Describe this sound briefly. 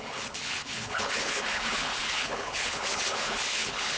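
Grout being rubbed and scrubbed across ceramic countertop tiles by hand: a steady gritty rubbing with a few light knocks.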